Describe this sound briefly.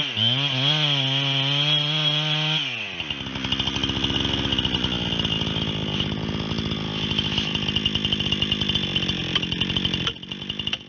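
Two-stroke chainsaw making a felling cut into the base of a walnut trunk at full throttle, its pitch wavering under load.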